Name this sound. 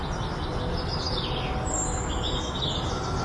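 bird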